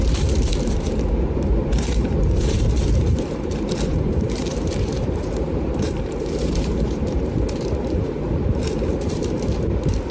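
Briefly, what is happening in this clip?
Small metal jewelry findings clinking and rattling as they are handled and sorted by hand, with many scattered sharp clicks over a steady low background rumble.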